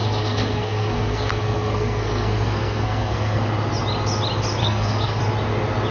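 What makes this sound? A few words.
bird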